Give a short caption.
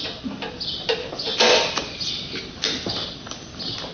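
Scattered knocks, clicks and rustling from hands working parts around a motorcycle engine and its frame.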